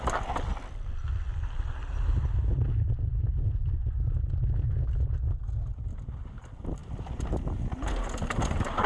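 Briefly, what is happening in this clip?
Trek Session downhill mountain bike ridden fast over a rough, rooty trail: tyres and frame clattering with a constant stream of knocks and rattles, under wind rushing on the microphone.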